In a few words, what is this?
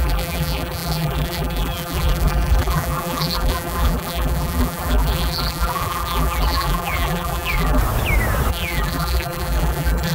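bird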